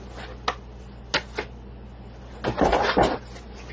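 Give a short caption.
Scattered knocks and clatters of things being moved and handled.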